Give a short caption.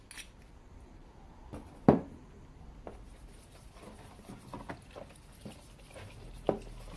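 Plastic bottle cap clicking open.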